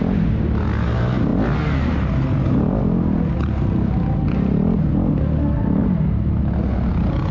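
Several off-road motorcycle engines racing, their overlapping engine notes revving up and down as the bikes accelerate and back off.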